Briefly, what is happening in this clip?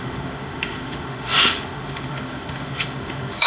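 Cutlery clinking against a dish during a meal.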